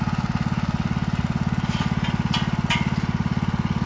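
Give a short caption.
Toro lawn tractor's engine running steadily.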